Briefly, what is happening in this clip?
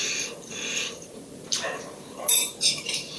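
A person eating instant ramen noodles at close range: irregular slurps, chewing and breaths, with utensils clinking on a ceramic bowl.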